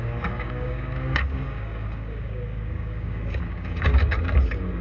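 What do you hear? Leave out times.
Austin Seven racing car's small four-cylinder engine running.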